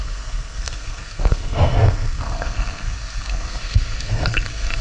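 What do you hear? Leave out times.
Muffled water gurgling and sloshing around an underwater camera, with scattered short clicks.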